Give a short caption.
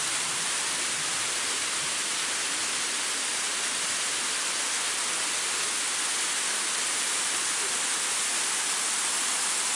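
Waterfall cascading over rocks close by: a loud, steady rush of water with no break.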